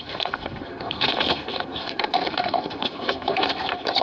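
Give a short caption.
Mountain bike rattling and clicking irregularly as it rides over a bumpy grass cart track, picked up by a handlebar-mounted action camera.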